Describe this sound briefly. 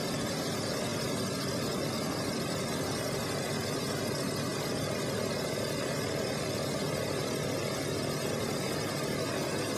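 Boeing B-17 Flying Fortress's Wright R-1820 Cyclone nine-cylinder radial engines running steadily, warming up just after start-up.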